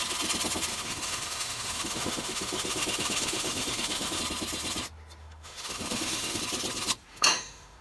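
Sandpaper rubbed by hand along hardwood handle blanks in rapid back-and-forth strokes. The strokes stop about five seconds in, start again after a short pause, and end in a brief, loud knock.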